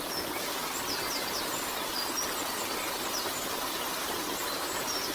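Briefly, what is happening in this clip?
Steady rushing of running stream water, with a few brief high chirps over it.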